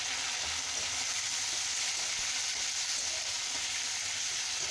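Onions and freshly added chopped tomato sizzling steadily in hot oil in a kadhai, stirred with a metal spatula that now and then scrapes against the pan.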